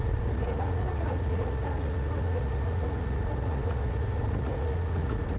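Loud, steady electrical hum: a constant low drone with several thin steady tones above it, unchanging throughout, with faint wavering sounds buried beneath.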